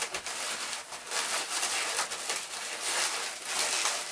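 Latex modelling balloons rubbing and squeaking against each other and against the hands as they are twisted and worked into shape, an irregular scratchy rubbing that swells and fades.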